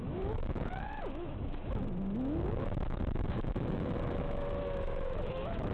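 5-inch FPV quadcopter's DYS SHU 2306 2500KV brushless motors whining over a steady hiss, the pitch sweeping up and down with each throttle change. There is one quick rise in pitch a couple of seconds in, then a held tone near the end.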